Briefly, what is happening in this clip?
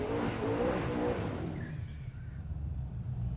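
Twin-turbo LSX V8 in a drag-racing Holden Caprice: the engine revs up and down repeatedly with tyre squeal during a burnout, runs lower while the car stages.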